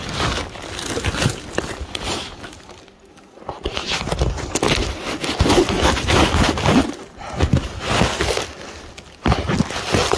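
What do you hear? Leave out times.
Irregular rustling, crinkling and crunching with scattered sharp clicks and knocks, from close-up movement.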